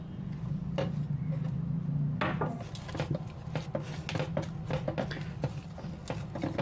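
Hands kneading soft pita dough in a glazed ceramic bowl, with irregular knocks and taps as hand and dough strike the bowl, the sharpest about two seconds in, several a second after that. A steady low hum runs underneath.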